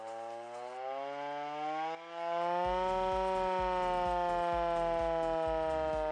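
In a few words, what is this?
siren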